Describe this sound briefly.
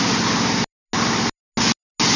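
Stationary single-cylinder diesel engine running steadily, belt-driving a sawmill band saw, with the saw's steady hiss on top.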